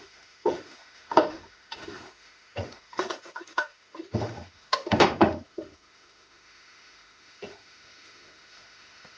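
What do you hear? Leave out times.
Wooden spatula stirring pieces of wet-fry chicken in a metal pot: irregular scrapes and knocks against the pot, over a faint sizzle of the stew cooking.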